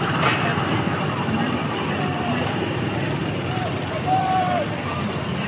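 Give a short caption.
Small gasoline engines of Tomorrowland Speedway ride cars running as they circle the track, a steady engine drone with people's voices mixed in.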